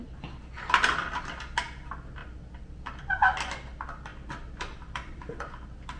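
Scattered light clicks and knocks of plastic toy vehicles handled on a hard floor by small children, with a brief high child's babble about three seconds in.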